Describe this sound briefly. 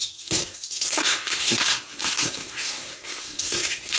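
Hands crushing and crumbling blocks of plain white and pink-dyed gym chalk into powder and shards: irregular dry crunches and crackles, with the crumbly rustle of loose chalk between them.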